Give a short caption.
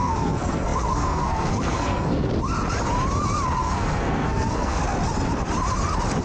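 Electric dirt bike's motor whine rising and falling continually with the throttle, over a loud steady rush of wind and tyre noise.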